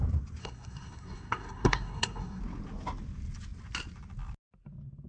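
Flathead screwdriver and hands working the drain screw on a Yamaha 2.5 hp outboard's gear case: scattered light clicks and metal knocks over a low rumble. The sound cuts off abruptly for a moment near the end.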